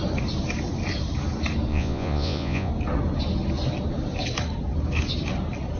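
A prairie dog chewing a piece of carrot held in its paws: small, irregular crunches, a few a second, over a faint low hum.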